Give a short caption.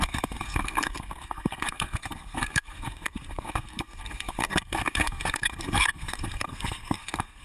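A GoPro HERO2 in a harness mount on a running dog's back, rattling and clattering with every stride because the mount's screw is loose.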